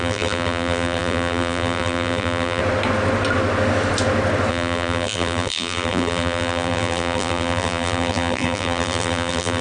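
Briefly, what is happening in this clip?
Small metal measuring cup clinking against a bottle and the frying pan as seasonings are measured and poured in.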